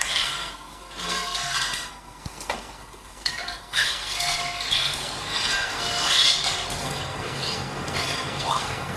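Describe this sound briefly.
Metal ladle clinking and scraping against a wok as the oil in it heats, over a steady hiss.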